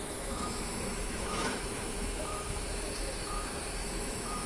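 Operating-room patient monitor beeping in short, high beeps about once a second, keeping time with the pulse, over a steady hiss.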